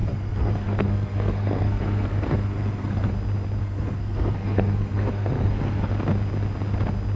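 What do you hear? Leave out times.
Old film soundtrack noise between lines of dialogue: a steady low mains-type hum under constant hiss, with irregular crackles and pops from the worn optical print.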